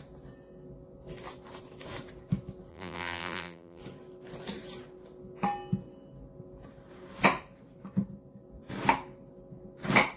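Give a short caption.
Chef's knife knocking on a plastic cutting board as an onion is trimmed, peeled and sliced: irregular sharp taps of the blade hitting the board.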